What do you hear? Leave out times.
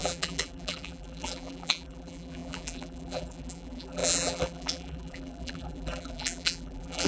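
Close-miked eating of spicy braised fish: chopsticks clicking against a porcelain bowl and serving dish, mixed with chewing and sucking of fish off the bones, in a few longer stretches.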